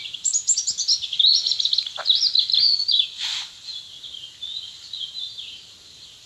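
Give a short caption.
Songbirds singing: quick, varied high chirps and trills in phrases.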